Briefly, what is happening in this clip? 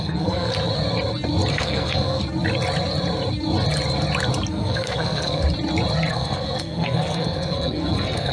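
Fisher & Paykel Pride top-loading washing machine agitating a load, water sloshing in the drum in a steady back-and-forth rhythm.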